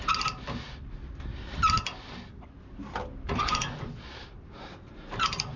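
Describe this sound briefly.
Screw-type ratchet chain binder being cranked tight on a tie-down chain: about five handle strokes, each a cluster of metallic ratchet clicks, with the chain links clinking and briefly ringing.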